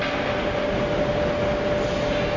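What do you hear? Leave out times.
Gas-fired crucible furnace burning at full fire.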